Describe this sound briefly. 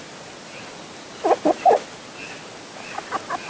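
Red foxes, a vixen and her three-week-old kit at the den, giving short calls in quick groups.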